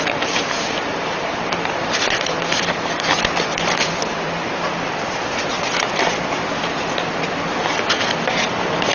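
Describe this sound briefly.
Small plastic and paper packaging bags being handled, crinkling and rustling in irregular bursts.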